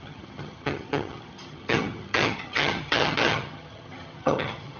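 A run of about eight sharp knocks, the loudest five in quick succession in the middle, as a wooden rocker rail is knocked into place on a black iron rocking-chair frame.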